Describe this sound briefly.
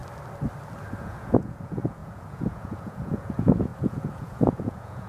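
Steady low outdoor rumble of wind and distant traffic.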